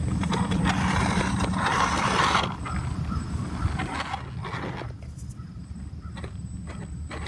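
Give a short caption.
Scale RC rock crawler (Vaterra Ascender chassis with Axial SCX10 axles) crawling over rocks: a steady whir from its electric motor and geared drivetrain, with tyres crunching and scraping on stones and gravel.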